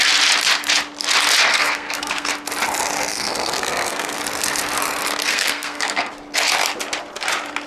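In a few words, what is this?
plastic film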